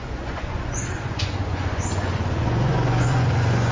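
A motor scooter's engine drawing near and passing close, its low hum growing louder through the second half. Over it a bird gives a short high chirp about once a second.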